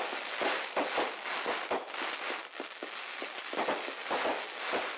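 Ground-launched consumer firework spraying sparks: a dense, continuous crackle studded with many sharp pops.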